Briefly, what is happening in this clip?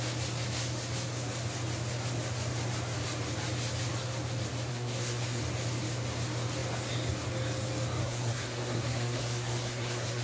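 Hand-scrubbing of a vinyl kitchen floor.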